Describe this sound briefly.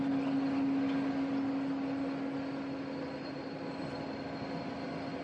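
Steady mechanical hum with a steady low tone running through it, the sound of a fan or motor. It opens with a brief clatter as the metal cover of the electrical cabinet is swung open.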